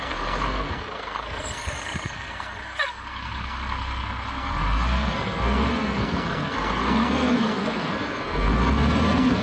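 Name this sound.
garbage truck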